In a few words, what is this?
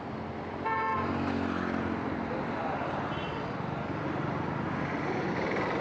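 vehicle horn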